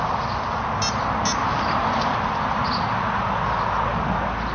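Open-air waterside ambience: a steady hiss with short, high chirps every second or so, and two sharper calls, about a second and one and a half seconds in.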